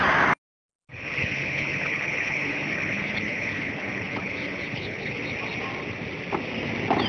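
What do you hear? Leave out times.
Steady outdoor background with a motor humming.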